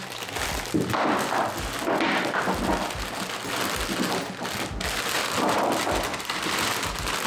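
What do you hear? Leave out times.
Plastic salad bag crinkling and rustling as bagged romaine salad is shaken out of it into a bowl, in an irregular run of crackles.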